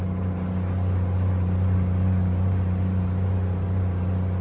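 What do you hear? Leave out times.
A heavy truck's diesel engine drones steadily under way, heard from inside the cab, with a deep, even hum.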